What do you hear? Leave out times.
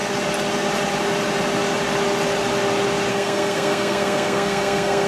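Steady hum of a running kitchen appliance with a constant low tone.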